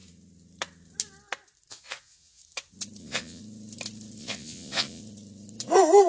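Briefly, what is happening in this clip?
A blade working a wooden stick, with many sharp clicks and scrapes. Stretches of a low steady hum run underneath.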